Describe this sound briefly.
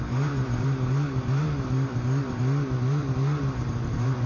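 Snowmobile engine under hard throttle in deep powder, revving up and down over and over.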